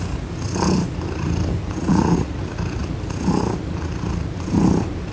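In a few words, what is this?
cat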